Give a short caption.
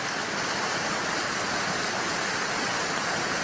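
Steady hiss of rain falling on wet forest foliage and a muddy creek pool, with no distinct engine sound above it.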